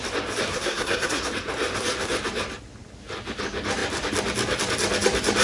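Black Anvil 'Nadrageel' shaving brush working up a dense shaving-soap lather: faint, rapid swishing and scrubbing of wet bristles, pausing briefly about two and a half seconds in.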